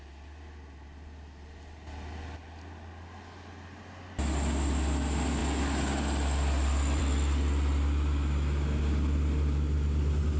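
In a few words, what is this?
truck engine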